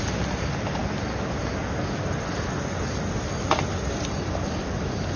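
Crickets singing in a steady high-pitched chorus, pulsing in places, over a low rumble, with one short click about three and a half seconds in.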